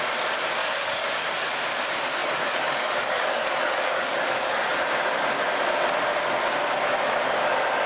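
Electric model trains running on the layout's track, giving a steady, even noise from their motors and wheels.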